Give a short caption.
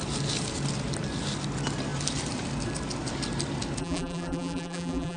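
Two guinea pigs munching fresh salad greens: quick, irregular crisp crunching and leaf rustling, over a low steady hum.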